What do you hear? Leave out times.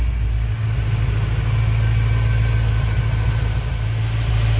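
MG RV8's 3.9-litre Rover V8 engine running at idle with a steady, deep rumble.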